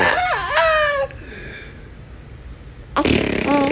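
A baby vocalizing: a high-pitched coo with rising and falling pitch in the first second or so, then a quieter stretch and a short vocal sound near the end.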